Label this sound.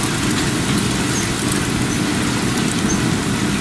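outdoor ambience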